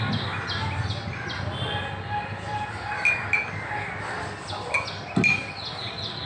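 A spoon clinking against a cup of freshly brewed masala tea as honey is stirred in: a few short sharp clinks in two pairs, the loudest near the end.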